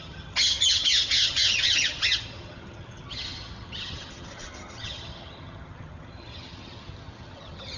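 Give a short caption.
Parrots squawking.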